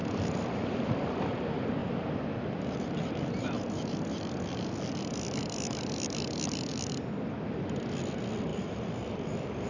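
Fishing reel being cranked steadily to wind in a hooked Chinook salmon, over a steady rush of wind and sea around the boat.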